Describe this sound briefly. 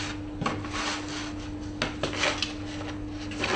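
Electric iron scraping back and forth over a chalk-pastel-covered wooden board, a run of irregular rubbing strokes over a steady low hum.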